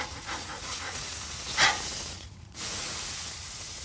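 Beef patty sizzling on a Blackstone steel griddle as it is flipped, with one sharp metal spatula scrape just before two seconds in. The sizzle dips briefly and then runs on steadily with the seared side up.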